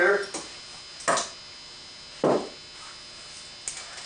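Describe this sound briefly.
Objects and tools being set down and handled on a cloth-covered table: a scattered series of sharp clicks and knocks.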